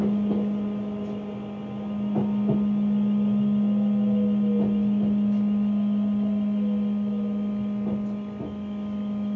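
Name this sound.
train horn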